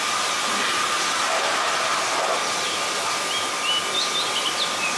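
Outdoor rural ambience: a steady hiss with a thin steady tone, and from about three seconds in, a scatter of short, high bird chirps.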